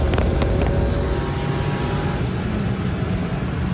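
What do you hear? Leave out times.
Supercharged V8 engines at wide-open throttle in a side-by-side roll race, heard from inside one of the cars.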